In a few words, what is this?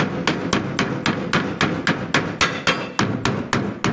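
hammer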